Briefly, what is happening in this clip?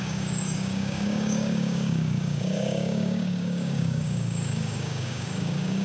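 Road traffic in slow, dense stop-and-go: cars and taxis idling and pulling away, their engines wavering in pitch. A city bus draws up alongside.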